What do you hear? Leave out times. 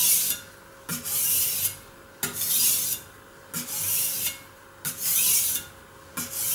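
Chinese vegetable cleaver blade stroked back and forth on a sharpening stone, making a gritty scraping rasp.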